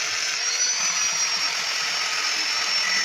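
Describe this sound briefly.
Electric angle grinder running and grinding steel, a loud steady rush with a high whine that wavers slightly in pitch under load.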